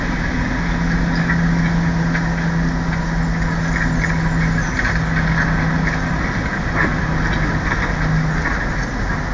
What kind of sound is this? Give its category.
Soundscapes > Nature